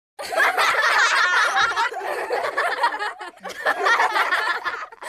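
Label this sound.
laughter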